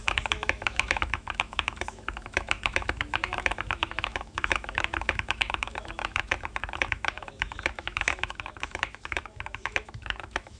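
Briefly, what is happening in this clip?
Fast typing on a Keychron Q3 aluminium-case mechanical keyboard with lubed and filmed Gateron Black Ink V2 linear switches, lubed Durock V2 stabilisers and MA-profile keycaps, the case dampened with tape, switch pads and polyfill.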